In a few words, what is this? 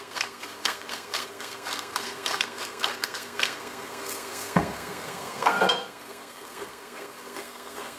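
pepper mill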